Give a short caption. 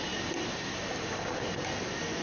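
PVC pipe pieces and fittings clicking and knocking against each other and on a wooden tabletop as they are handled and pushed together. A few sharp, separate knocks.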